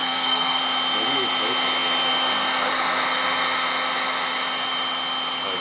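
Handheld electric heat gun running steadily, its fan blowing an even rush of air with a constant hum.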